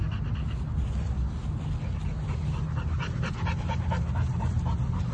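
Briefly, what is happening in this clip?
Pit bull–type dogs and puppies panting as they wrestle and play.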